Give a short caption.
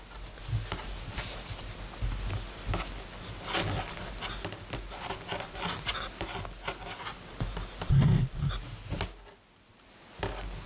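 Metal knitting needles clicking and wool yarn rustling as stitches are knitted by hand, in small irregular ticks.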